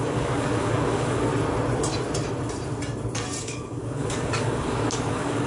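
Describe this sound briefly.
Coal forge fire under forced air from its blower.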